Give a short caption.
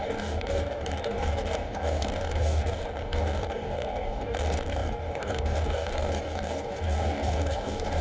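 A mountain bike rolling along a paved street, heard from the rider's camera: a steady rush of wind buffeting the microphone.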